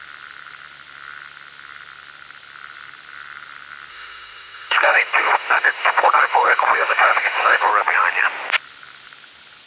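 A voice on the aircraft radio for about four seconds, thin and narrow-sounding, cut off by a click at its end. Before it there is only faint hum and hiss on the headset audio.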